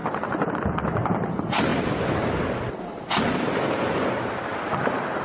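Heavy automatic gunfire in rapid, continuous bursts, with two louder shots about a second and a half apart.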